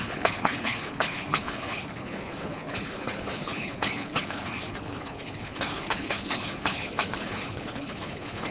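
Automated SMT pick-and-place machine running: sharp mechanical clicks from its multi-nozzle placement head and tape feeders come in irregular quick runs over a steady machine hum.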